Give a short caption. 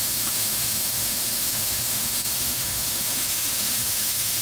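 Marinated fish pieces sizzling in hot oil on a flat tawa, a steady frying hiss as more pieces are laid onto the pan.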